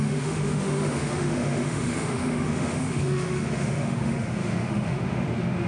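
A pack of IMCA stock cars' V8 engines running at race speed on a dirt oval, a loud steady drone of several overlapping engine notes.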